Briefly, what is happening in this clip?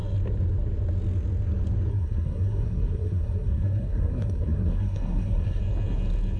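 Wind buffeting the microphone of a camera riding on a moving bicycle: a steady low rumble, with the hiss of tyres rolling on asphalt.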